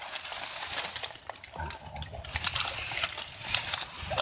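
A hand and forearm working down into a flooded, muddy eel hole, sloshing the water and squelching the mud, with a steady run of small clicks and crackles from disturbed mud and debris.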